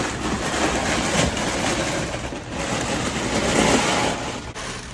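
Tissue paper crinkling and rustling as a sneaker is pulled out of its wrapping in a shoebox, easing off near the end.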